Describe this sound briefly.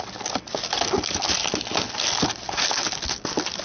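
A cardboard trading-card box being opened by hand: taps and scrapes of the cardboard.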